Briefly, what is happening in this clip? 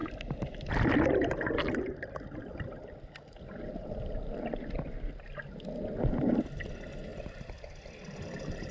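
Muffled water heard underwater.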